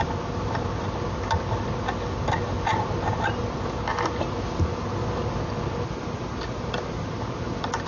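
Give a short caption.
Metal hand scaler tip clicking against the plastic teeth of a dental typodont while scaling the lower front teeth.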